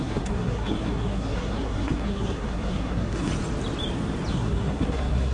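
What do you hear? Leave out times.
Small birds chirping repeatedly over a steady low rumble of wind on the microphone.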